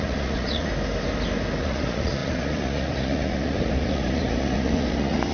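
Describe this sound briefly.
Heavy-duty wrecker's diesel engine idling with a steady hum, growing slowly louder.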